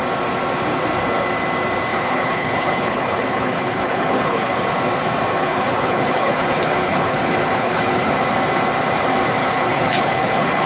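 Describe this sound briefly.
Steady hum and whir of computer equipment and room ventilation, with several steady whining tones.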